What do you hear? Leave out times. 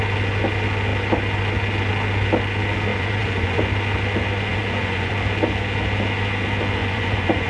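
Hoover WDYN 11746 PG8 washer-dryer drum turning slowly through a rinse: a steady hum from the inverter motor.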